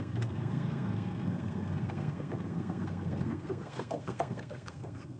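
Small boat's motor running at low speed, easing off and dropping in level about three and a half seconds in as the boat comes up beside a jug float. A few light knocks follow near the end.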